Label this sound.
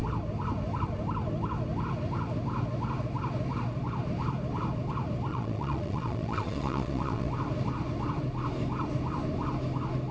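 fire truck siren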